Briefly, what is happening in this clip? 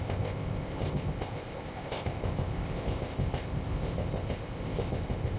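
Container freight train wagons rolling past: a loud, steady rumble of steel wheels on the rails with a repeated clickety-clack over the rail joints.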